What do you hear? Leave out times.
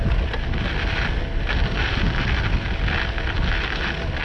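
Wind rumbling on the microphone of a moving bicycle, with the tires crunching and hissing over a thin layer of snow, in a steady crackle.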